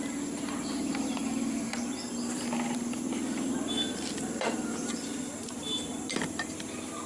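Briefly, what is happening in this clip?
A golok (bone-chopping machete) blade striking a very hard rock.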